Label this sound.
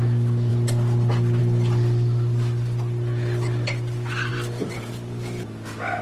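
handling noise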